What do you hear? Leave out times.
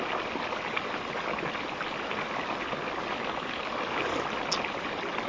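Broth with snake pieces and chilies boiling in a wok.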